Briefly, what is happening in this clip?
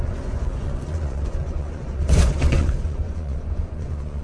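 1977 Cadillac Eldorado's 425 cubic-inch V8 running under way, heard from inside the cabin as a steady low rumble with road noise.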